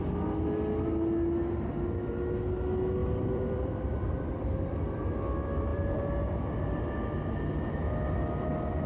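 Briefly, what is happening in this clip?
E233-2000 series electric train accelerating: the VVVF inverter and traction motors whine in several tones that rise slowly in pitch, over a steady rumble of wheels on rails.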